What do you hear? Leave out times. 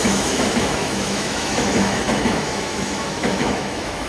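Shinkansen bullet train running past along the platform.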